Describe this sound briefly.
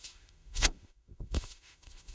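Irregular knocks, thumps and rubbing from a GoPro camera being handled and taken down from its mount, with a dozen or so sharp bumps.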